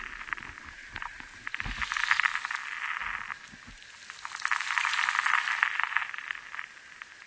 Santa Croce. Seashore.
Recording made with a contact microphone under the sand of the beach
Sorgenti di Aurisina Province of Trieste, Italy